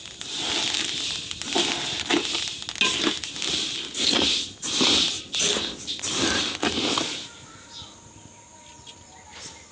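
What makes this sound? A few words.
stirring seeds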